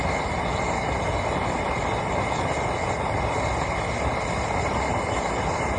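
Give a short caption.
Homemade bucket furnace's gas burner firing to melt aluminum scrap: a steady rushing noise of flame and air that holds one level throughout.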